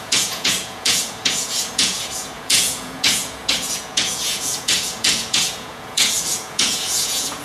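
Chalk writing on a blackboard: a run of short, irregular scratchy strokes and taps, two or three a second, as a formula is written out.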